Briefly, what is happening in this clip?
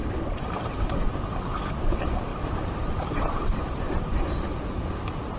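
Shallow river water running steadily over stones, with a few faint clicks.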